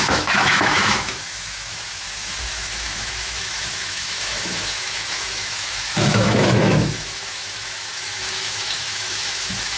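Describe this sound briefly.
Lamb jalfrezi sizzling steadily in a frying pan.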